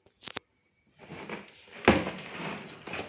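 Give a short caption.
Cardboard box rustling and scraping as a cat paws and claws at its flaps.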